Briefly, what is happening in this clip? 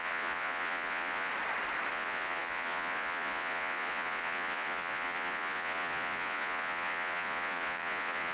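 Long, steady applause from a large audience clapping without a break.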